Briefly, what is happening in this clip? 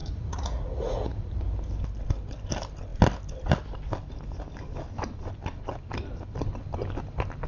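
Close-miked wet chewing and biting of chewy tapioca meatballs (baso aci) and fried meatball strips (basreng), with many small mouth clicks and smacks.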